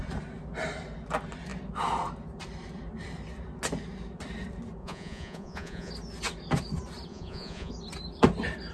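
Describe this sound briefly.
A man breathing hard between exercises, with several knocks and thuds.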